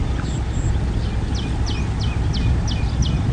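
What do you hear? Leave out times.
Small Chinese-made engine of a '105' field machine running steadily at idle, a low even hum.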